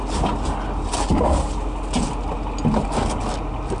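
A vehicle engine idling steadily, with a few dull thumps and knocks, the loudest about one and a half seconds in.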